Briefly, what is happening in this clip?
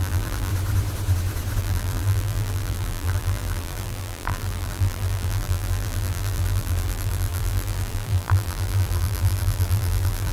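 Colored pencil scratching on sketchbook paper in continuous back-and-forth shading strokes.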